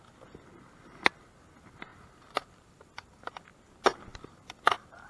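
Sharp clicks and taps from handling fishing gear and bait, a handful of louder clicks spread about a second apart with fainter ones between.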